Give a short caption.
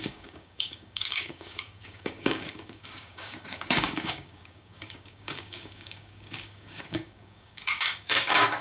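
Small knife slitting the packing tape on a small cardboard box, irregular short scrapes with tape and cardboard tearing.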